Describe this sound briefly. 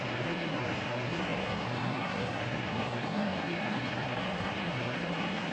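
Compact farm tractor engine running steadily under load while its rear rotary tiller churns dry field soil.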